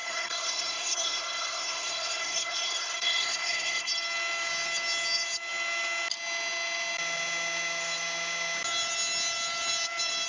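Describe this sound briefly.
Jointer (surface planer) of a combination woodworking machine running with a steady motor whine. Its cutterhead planes boards in repeated passes, and the high rushing cutting noise swells and drops away with each pass.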